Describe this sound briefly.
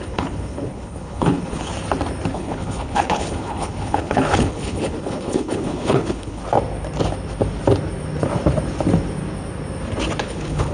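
Hands handling a cardboard gift box and its contents.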